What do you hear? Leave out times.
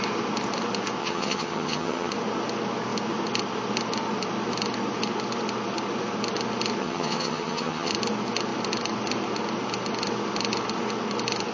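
Steady hiss and irregular crackle of an old 16mm film soundtrack played on a flatbed editing machine, with a faint steady hum underneath.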